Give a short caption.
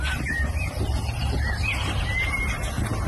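Exmoor pony's hooves thudding softly and irregularly on a sand arena surface at trot and canter, under a low steady rumble.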